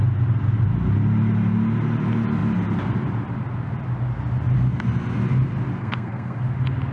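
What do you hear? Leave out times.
Car engine revving.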